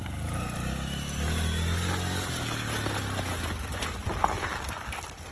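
Small motorcycle engine running as the bike rides up close. It is loudest about one and a half seconds in, then drops in pitch and fades as it slows.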